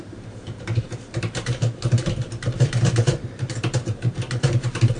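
Typing on a computer keyboard: a quick, uneven run of key clicks that starts about a second in and keeps going, as a line of text is typed.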